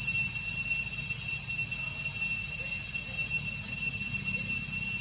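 Steady background noise: a constant low rumble under a steady high-pitched whine, with no distinct sounds standing out.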